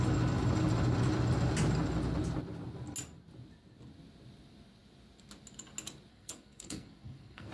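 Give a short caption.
Small bench metal lathe running steadily with its chuck spinning.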